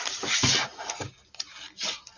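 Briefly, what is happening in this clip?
Pages of a hardcover picture book being turned and the book handled.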